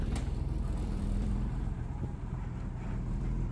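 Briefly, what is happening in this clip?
A vehicle's engine running steadily at low speed.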